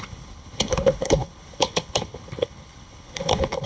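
Dry grass and leaves crackling and snapping in three short bursts, as someone moves through dense overgrown vegetation.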